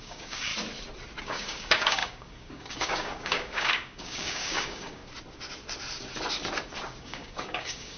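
Sheets of paper rustling and sliding as posters are handled and laid into picture frames, in irregular swishes, with one sharp knock about two seconds in.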